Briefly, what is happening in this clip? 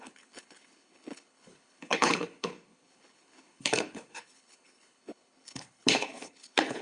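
Hands rubbing, pressing and folding leather around a plastic seat-belt buckle: irregular bouts of scratching and rustling handling noise, with short pauses between them.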